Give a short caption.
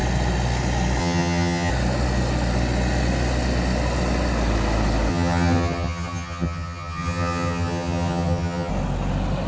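JCB ecoXcellence backhoe loader's diesel engine running steadily under load while the front loader works.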